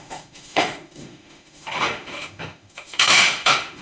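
Dishes clattering on a kitchen counter: a sharp knock about a second in, then a louder, longer rattle of crockery and steel bowls near the end.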